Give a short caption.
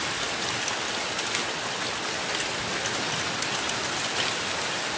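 Heavy thunderstorm downpour, the rain pouring steadily with scattered sharp ticks of drops striking nearby surfaces.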